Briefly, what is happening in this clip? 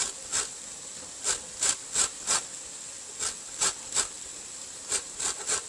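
A lemon is rubbed up and down a metal grater to zest it.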